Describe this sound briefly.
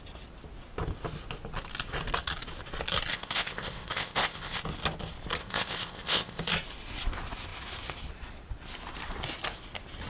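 Printed paper being torn by hand into small scraps.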